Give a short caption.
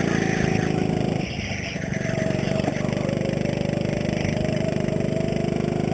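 Go-kart engine running hard around a track, its pitch rising and falling with the revs.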